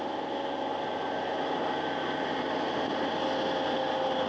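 Boat engine running with a steady hum that slowly grows louder.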